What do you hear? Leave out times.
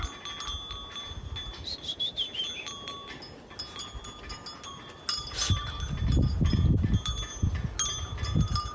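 Tinkling, bell-like chiming with two steady ringing tones held through most of the stretch.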